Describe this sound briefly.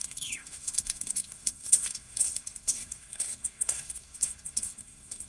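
Panch phoron seeds crackling and popping in hot mustard oil in a metal kadai, with a metal spatula scraping and clinking against the pan as the seeds are stirred.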